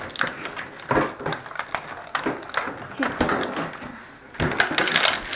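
Cardboard toy box being handled and torn open: scattered knocks, scrapes and rustles of cardboard.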